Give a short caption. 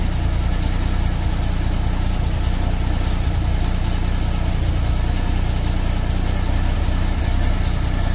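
A motor running steadily.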